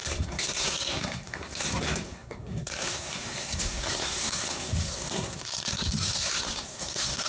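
A plastic bag crinkling and rustling as it is handled close to the microphone, with a knock about two seconds in.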